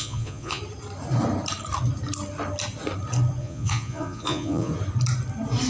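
Close-up chewing of a mouthful of rice and tender stewed chicken eaten by hand, with sharp wet mouth smacks scattered irregularly through.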